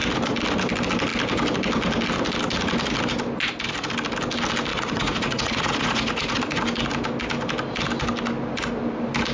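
Fast touch-typing on a Das Keyboard Model S Professional mechanical keyboard: a dense, unbroken stream of key clicks, with one harder key strike about three and a half seconds in.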